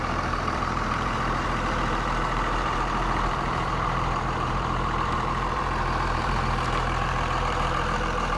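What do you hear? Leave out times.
1999 Blue Bird school bus engine idling steadily.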